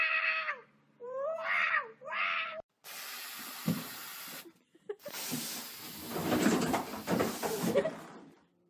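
Black cat yowling three times, drawn-out meows that sound like "wow" and bend in pitch. Then a steady hiss for about a second and a half, followed by a longer rough, noisy rush that fades out.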